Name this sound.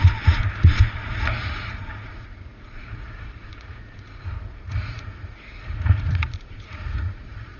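snow sliding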